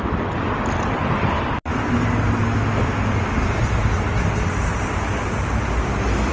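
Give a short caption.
Steady rumble of passing vehicles.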